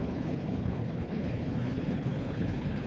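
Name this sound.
traffic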